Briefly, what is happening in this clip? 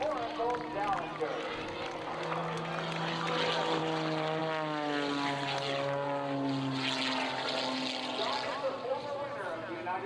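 Aerobatic biplane's piston engine and propeller droning steadily at high power through a slow, nose-high pass. The pitch holds steady for about two-thirds of the time.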